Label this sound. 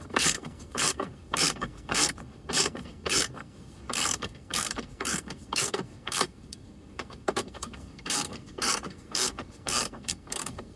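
ratchet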